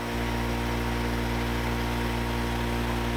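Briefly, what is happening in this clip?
Round file rasping back and forth in a bolt hole of a steel tow-hook bracket held in a bench vise, a quick run of even strokes elongating the hole.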